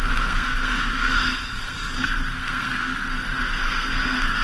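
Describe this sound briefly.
Wind rushing over an action camera's microphone while skiing downhill, with the hiss of skis sliding on groomed snow. The rush swells and eases several times.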